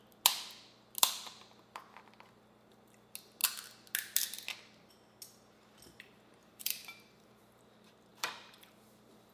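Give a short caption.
Crab-leg shells cracking and snapping as they are broken apart by hand, a dozen or so sharp cracks at irregular intervals, some with a short crunching rasp.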